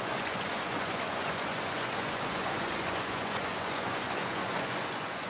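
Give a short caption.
Steady rain falling, an even, unbroken hiss of many drops with no let-up.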